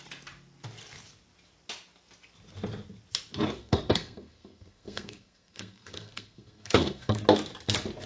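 Handling noise from a folded aluminium iFootage Gazelle TA6 tripod being lifted and turned on a tabletop. Its legs, clamps and buckles knock and click irregularly, busiest near the end.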